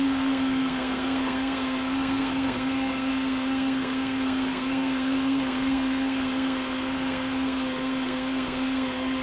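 Household electric blender running steadily, grinding banana peels, coffee grounds, eggshells and wood ash with water into a paste. The motor's pitch holds steady, then drops as it winds down when switched off at the very end.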